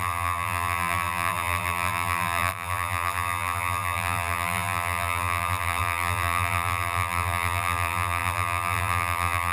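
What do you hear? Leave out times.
Quadcopter's electric motors and propellers droning steadily in flight, heard close from the onboard camera.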